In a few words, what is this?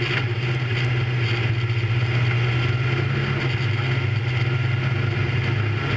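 race car engine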